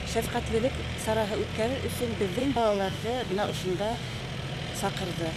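A woman speaking over a steady low engine hum, like an idling vehicle.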